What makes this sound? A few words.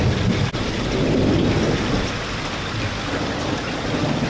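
thunderstorm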